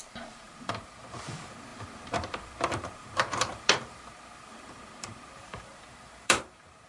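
Scattered metal clicks and clinks as locking pliers are handled and their serrated jaws are set onto the steel shaft of a laptop hinge, with a sharp, louder snap about six seconds in.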